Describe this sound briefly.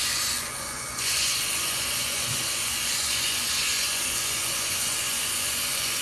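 Steady watery hiss of a sink full of soap suds as a sponge is squeezed and swished through the water.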